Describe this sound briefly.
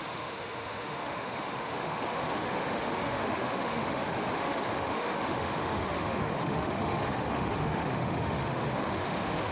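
Sea waves washing against jetty rocks.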